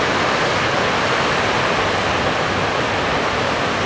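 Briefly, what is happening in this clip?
Heavy storm surf breaking, a steady roar without distinct single crashes.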